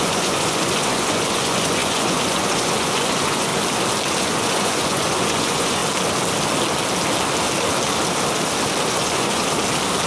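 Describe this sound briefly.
Steady, even hiss like falling rain, with no distinct knife chops standing out from it.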